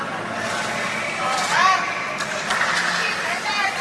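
Shouts of encouragement from a few spectators in a near-empty arena, with several sharp claps between them.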